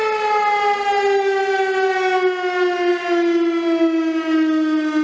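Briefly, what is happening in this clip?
Electromechanical tornado siren sounding a fire department call-out.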